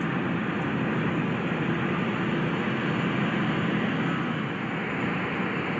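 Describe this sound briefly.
Steady, unchanging noise of distant jet airliner engines running on the airfield.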